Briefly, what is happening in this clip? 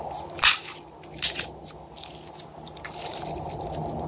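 Glossy slime and foam beads being handled in a plastic tray: irregular sticky clicks, crackles and squishes in bursts, with short pauses between them.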